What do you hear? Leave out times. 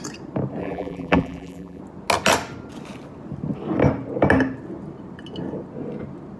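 Irregular clinks and knocks of a metal fork against glass and of glassware set down on a countertop, as orange slices are forked from a glass dish into a glass bottle.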